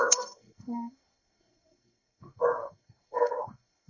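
A small dog barking: a few short, separate barks.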